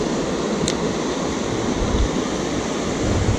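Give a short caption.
Steady rush of a creek's flowing water, the stream running a little high from rain, with a few brief sharp clicks.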